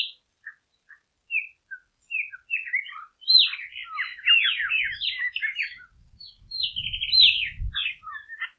Soundscapes > Nature
This soundscape was captured within the Cerrado biome in central Brazil. The recording highlights the region's rich biodiversity, evidenced by the presence of many birds concentrated in a single tree. The audio underwent post-production in Audacity to eliminate wind interference and the corona noise emanating from a high-voltage power line. - Recording date: May 15, 2025 - 09:00. Autumn. - Recorder: Zoom, model H1N - Luziânia, State of Goiás, Brazil - 16° 16' 54'' S; 47° 36' 15'' W. Citation: ARAUJO, R. L., The Cerrado biome: an exceptional concentration of birds in a single tree.